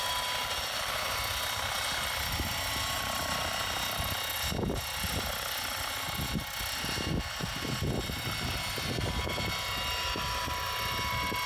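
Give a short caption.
Hydrogen fuel-cell powered unmanned helicopter running its electric rotor drive: a steady whine with several held tones over the rotor's gusty low rumble.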